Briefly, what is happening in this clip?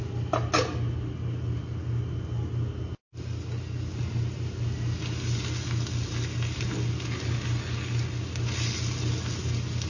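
Bitter gourd and beaten egg sizzling as they fry in a pan, while a metal spoon stirs and scrapes through them, tapping the pan now and then.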